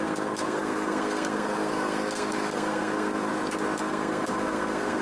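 Scattered faint clicks from a compression nut being turned by hand on a fridge's water-line inlet fitting, as it is worked back and forth to catch the thread, over a steady hum.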